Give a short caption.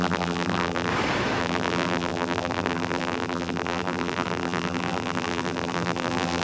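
City road traffic: a steady noise of passing cars and buses.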